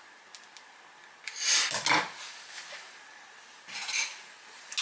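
Metal scissors being handled and snipping at fabric, in short clattering bursts about two seconds in and again about four seconds in, with a last click near the end.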